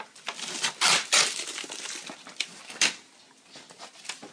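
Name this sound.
tissue paper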